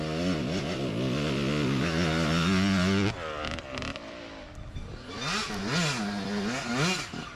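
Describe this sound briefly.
Youth dirt bike engines revving as riders come past, pitch rising and falling with throttle and gear changes.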